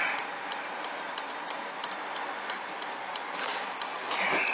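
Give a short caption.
A car's turn-signal flasher ticking steadily and evenly inside the cabin.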